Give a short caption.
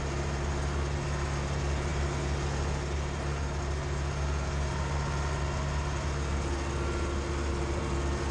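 Ursus C-360 tractor's four-cylinder diesel engine running steadily under load while pulling a seedbed cultivator, heard from inside the cab.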